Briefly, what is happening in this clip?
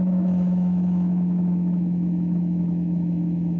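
Motorcycle engine running at a steady cruise, heard from the saddle, with road and wind noise.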